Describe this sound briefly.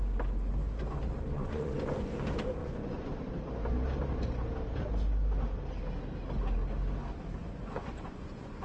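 Off-road Jeep crawling slowly on a rocky trail.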